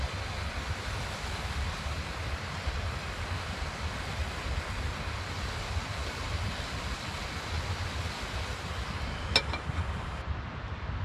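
A burger patty sizzling in a metal pot on a wood stove gives a steady hiss with a low rumble beneath it. Near the end there is a single metal clink as the pot lid goes on.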